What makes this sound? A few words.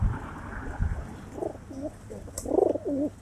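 pigeon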